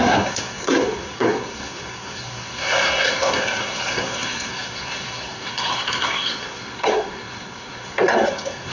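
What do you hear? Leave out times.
Jugs of apple juice and pulp containers being set down and shifted on kitchen scales and a countertop.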